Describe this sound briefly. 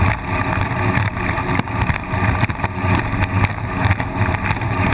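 Small outboard motor on a Cocktail Class wooden racing hull running flat out, a steady loud drone, with the hull knocking and slapping over the chop.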